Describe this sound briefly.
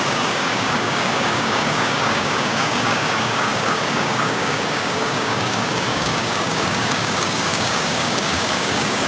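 Several model railway trains running at once: a steady, rain-like hiss and rattle of small wheels on track and electric motors.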